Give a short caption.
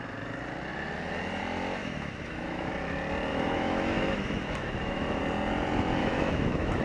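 Honda CRF250 Rally's single-cylinder 250 cc engine pulling away from a standstill and revving up through the gears, its pitch climbing in each gear and dropping at the shifts.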